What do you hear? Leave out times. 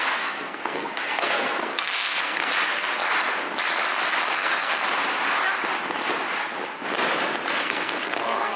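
Firecrackers and small fireworks going off in quick succession, a dense, near-continuous crackle of overlapping bangs with a few short lulls, and rockets bursting overhead.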